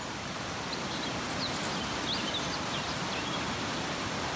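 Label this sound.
creek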